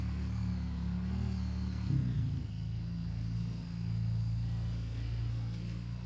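Kawasaki Brute Force 750 ATV's V-twin engine running as it is ridden around, its pitch shifting a few times with the throttle. A faint high whine glides up and down above the engine note.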